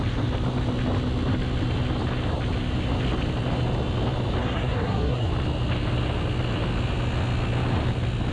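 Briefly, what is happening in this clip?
Motorcycle engine running at a steady cruising speed, its even drone heard from on the bike with wind rushing past the microphone.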